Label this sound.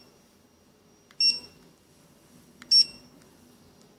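barcode scanner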